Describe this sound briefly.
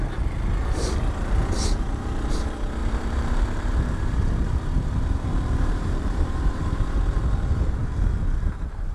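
Motorcycle engine running as the bike is ridden over a rough dirt road, its pitch rising and falling with the throttle over a heavy, steady low rumble.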